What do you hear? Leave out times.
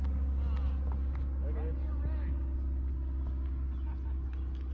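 Voices calling out across an open field over a steady low drone.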